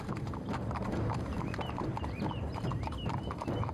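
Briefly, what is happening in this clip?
Hooves of several horses beating on a dirt track, a dense, continuous clatter of hoofbeats as the riders move at speed.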